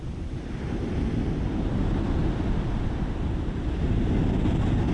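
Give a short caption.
Ocean surf breaking and washing up a sand beach, with wind rumbling on the microphone.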